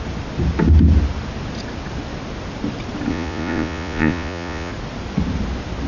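Knocks and clunks on a plastic sit-on-top kayak as the paddle and gear are handled: a loud low thud about a second in, a sharp click a little after four seconds and a few softer knocks near the end.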